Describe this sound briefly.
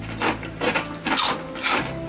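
Crunching of crisp quinoa and legume chips being chewed: a run of irregular short crackles.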